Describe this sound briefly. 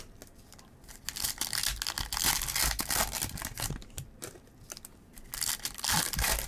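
Foil wrapper of a 2020-21 Topps Chrome Bundesliga card pack being torn open and crinkled by gloved hands, in two bursts of crackling.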